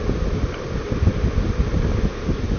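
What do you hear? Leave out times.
Wind buffeting the microphone of a camera on a Honda Gold Wing 1800 motorcycle cruising at highway speed, with motorcycle and road noise underneath. The rumble is loud and steady.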